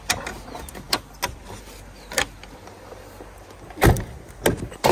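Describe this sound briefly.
Latches clicking and knocking as the pop-top roof of an aluminium pickup camper canopy is secured.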